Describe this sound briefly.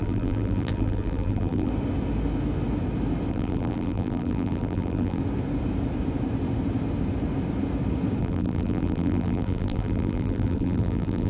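Steady low roar of an Airbus A321's engines and rushing air, heard inside the passenger cabin on final approach.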